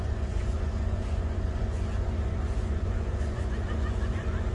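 Steady engine drone, an engine running at a constant idle with an unchanging low hum.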